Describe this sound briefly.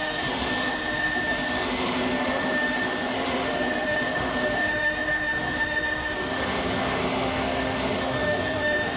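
Automatic-tool-changer CNC router running as its spindle works over a wooden board: a steady rushing machine noise with a high whine held throughout.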